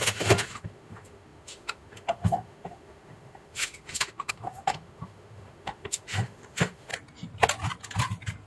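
Scattered light clicks and knocks from hands handling the metal case of a switching power supply, with a screwdriver working at its cover screws near the end.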